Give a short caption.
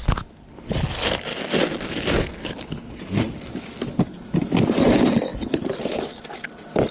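A plastic tackle box being handled and opened, with sharp clicks and knocks and stretches of rustling in dry grass.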